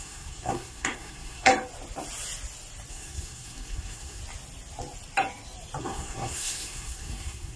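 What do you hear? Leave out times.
Bite-sized chicken breast sizzling in a non-stick pan as it is stir-fried.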